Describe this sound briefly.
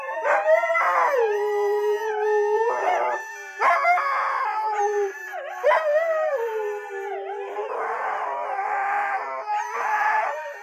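Several huskies howling together in long wavering calls that overlap and glide up and down in pitch.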